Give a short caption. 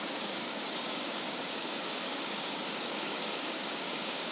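Dainthlen Falls, a tall waterfall in heavy flow, pouring over a rock cliff: a steady, unbroken rush of falling water.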